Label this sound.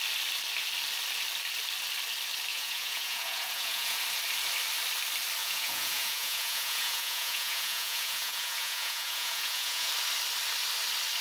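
frying food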